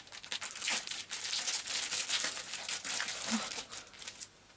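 Packaging wrap being pulled off and torn open by hand, a busy run of crinkling and tearing that dies down near the end.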